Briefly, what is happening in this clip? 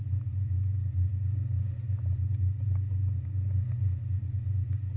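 Steady low drone of a ferry's engines running, with a few faint ticks scattered through.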